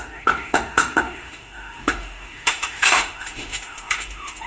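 Quick sharp taps and clicks of a plastic packet and a plastic food container being handled while paprika is added to breading mix: five fast taps in the first second and a half, then a few more, spaced out.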